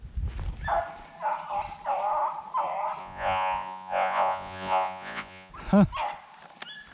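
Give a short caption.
Beagles baying on a rabbit's trail.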